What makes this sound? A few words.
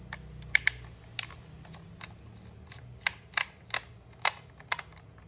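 RC transmitter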